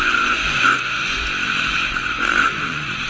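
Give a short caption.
Motocross dirt bike engine revving hard and easing off over and over, its pitch climbing and dropping as the rider accelerates, shifts and rolls off for the turns and jumps, heard from a helmet-mounted camera.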